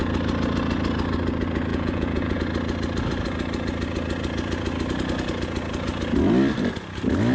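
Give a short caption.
KTM 300 XC-W two-stroke enduro motorcycle engine idling steadily.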